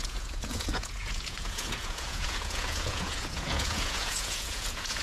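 Leaves and dry leaf litter rustling and crackling as someone pushes through dense fern undergrowth on foot, with a louder brush or knock about four seconds in.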